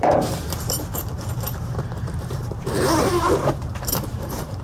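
A sharp thump about a quarter second in, then the zipper of a fabric carrying case being pulled open in short rasping strokes.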